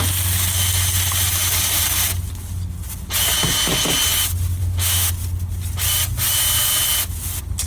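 Power drill spinning a dryer-vent cleaning rod inside the vent duct, the rod scraping and rattling against the duct in several bursts separated by short pauses, over a steady low hum.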